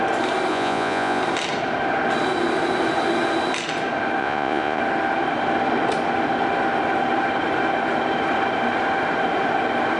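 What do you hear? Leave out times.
Toolmex TUR-630A engine lathe running under power with the spindle turning: a steady whine from the geared headstock, with a few sharp clicks over it.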